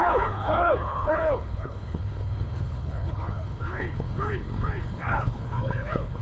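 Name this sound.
voices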